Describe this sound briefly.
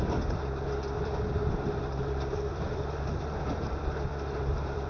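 Kubota M6040SU tractor's diesel engine running steadily under load while pulling a disc plow through the soil, with a steady whine over it. A few knocks stand out now and then.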